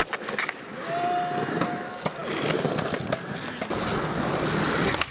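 Skateboard wheels rolling with a continuous rough rumble over hard ground, broken by several sharp clacks of the board hitting the ground.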